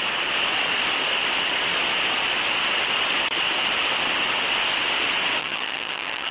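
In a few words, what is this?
river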